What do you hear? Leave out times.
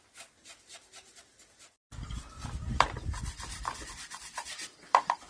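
Small stiff brush scrubbing the plastic housing of an old chainsaw in quick, rasping strokes that come in bursts.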